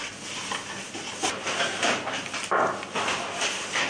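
Scissors cutting paper: a few separate snips, the loudest a little after halfway, with light paper rustling between them.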